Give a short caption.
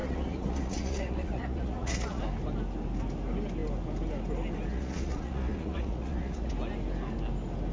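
Many people chatting at once, an overlapping babble of voices over a steady low hum.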